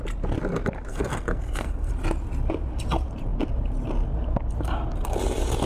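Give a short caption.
Close-up crunching of hard ice chunks between the teeth and chewing, a rapid run of sharp cracks, with a metal spoon scooping ice from the container.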